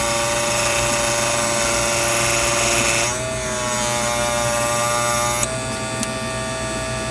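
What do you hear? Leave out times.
Craftsman scroll saw running as it cuts a thick hardwood knife-handle scale: a faint, steady motor hum whose pitch shifts slightly a few times.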